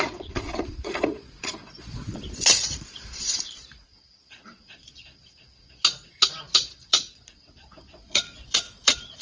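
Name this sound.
digging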